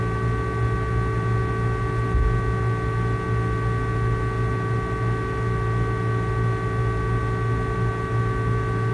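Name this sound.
electrical hum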